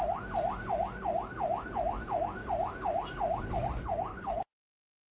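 An emergency siren in a fast up-and-down yelp, about three sweeps a second. It cuts off suddenly near the end.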